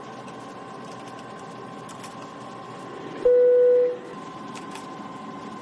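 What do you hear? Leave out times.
Airliner flight deck noise on approach: a steady hum of airflow and avionics with several faint steady tones.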